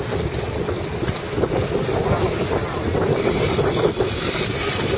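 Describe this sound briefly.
Fishing boat's engine running, with wind on the microphone.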